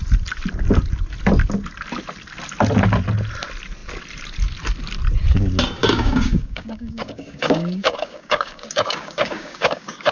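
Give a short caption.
A wooden pestle pounding in a metal mortar, giving a long run of irregular sharp knocks with some heavier thuds among them.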